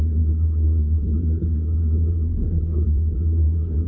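Boat's outboard motor idling: a steady, loud low rumble with a constant hum.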